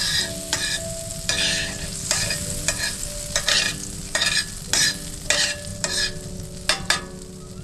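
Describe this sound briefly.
Butter sizzling on a hot iron griddle plate on a wood-burning stove.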